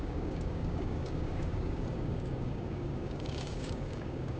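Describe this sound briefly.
Vehicle running slowly along a rough dirt and gravel track, heard from inside the cabin: a steady engine hum and road noise, with scattered sharp clicks and knocks.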